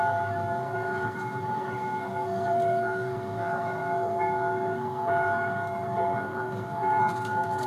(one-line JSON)
{"title": "Wine Hill, Przemyśl, Poland - (873) Distant bells", "date": "2021-12-23 12:00:00", "description": "Recording made from a hill: distant bells play along with rustling leftovers from a construction site.\nAB stereo recording (29cm) made with Sennheiser MKH 8020 on Sound Devices MixPre-6 II.", "latitude": "49.80", "longitude": "22.77", "altitude": "262", "timezone": "Europe/Warsaw"}